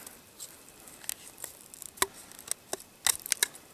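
Latex condom being stretched and worked over a Glock pistol's polymer grip by hand: scattered small clicks and snaps of rubber and plastic, with a quick run of them a little past three seconds in.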